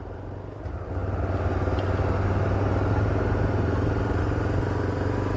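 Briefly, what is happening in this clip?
A vehicle engine running, with road noise, as it pulls away in traffic.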